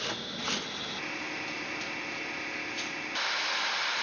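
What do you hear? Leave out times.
Knitwear factory machinery running: steady hums and whines from knitting and sewing machines, cut together from several takes.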